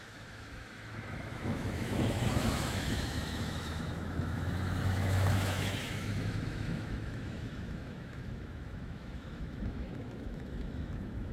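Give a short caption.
Cars passing one after another: four swells of tyre and engine noise that rise and fade, over a low steady engine hum.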